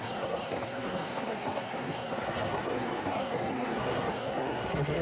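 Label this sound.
train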